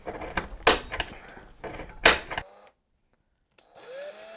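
A spring-loaded automatic center punch snaps twice on the flat rivet of a die-cast toy car's base, about a second and a half apart, with small scraping clicks around the snaps. Near the end, a power drill spins up with a rising whine and runs steadily for about a second as its bit starts on the rivet.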